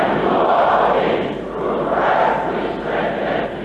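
A congregation reading a Bible verse (Philippians 4:13) aloud together: many voices speaking at once in unison, blending into one mass of speech that swells twice.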